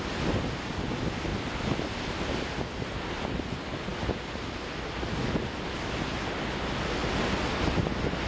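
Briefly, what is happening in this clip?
Wind on the microphone over the steady rush of water churned up alongside a moving ferry.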